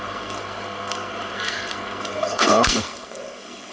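Pioneer RT-1020H three-motor reel-to-reel tape deck winding tape at speed with a steady whir, then the transport clunking to a stop about three seconds in, after which the whir dies away.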